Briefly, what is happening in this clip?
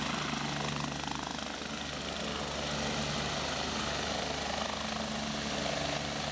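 BK 117 twin-turbine helicopter running up and lifting off.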